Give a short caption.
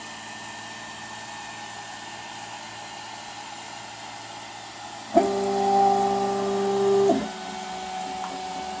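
Prusa i3 MK2S 3D printer's stepper motors whining as its axes move during the calibration test.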